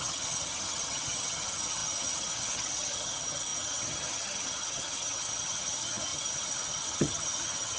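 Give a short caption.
Steady fizzing hiss of water and mouthwash foam in a stainless-steel sink, with a few soft squelches as a hand presses down on a soaked sponge.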